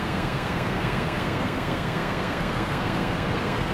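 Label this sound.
surf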